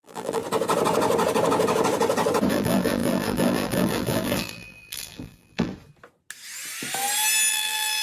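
Japanese pull saw cutting through the edge of a thin plywood panel: a fast, rasping run of strokes lasting about four seconds. About six and a half seconds in, a laminate trimmer (small router) switches on, its whine rising as it spins up and then running steadily.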